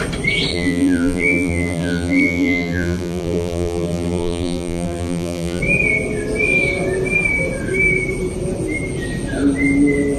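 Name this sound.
bulbul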